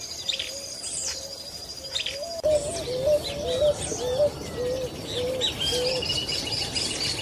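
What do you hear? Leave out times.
Birds chirping and calling, the soundscape changing abruptly several times.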